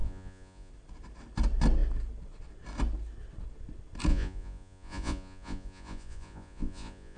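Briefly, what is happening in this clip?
Hand-fitting a brass ferrule ring onto a wooden chisel handle.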